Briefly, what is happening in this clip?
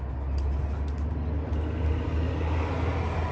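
A road vehicle passing by.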